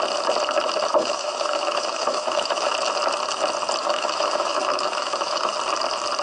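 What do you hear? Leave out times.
Mr. Bubble Magic Bath Crackles, popping-candy-style granules, poured into bath water and dissolving with scattered crackles and pops.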